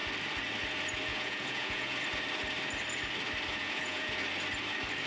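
Metal lathe running while its tool turns down the end of a stainless steel bolt: a steady hiss and hum with an irregular low rattle.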